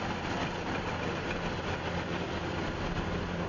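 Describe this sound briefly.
Kubota DC-105X combine harvester's diesel engine and machinery running, a steady drone with a few held tones and no break.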